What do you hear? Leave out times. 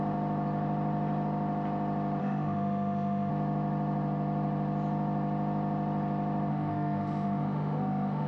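A Honda Civic Type R FN2's four-cylinder engine idling steadily at an unchanging speed, warming up after a cold start in deep frost.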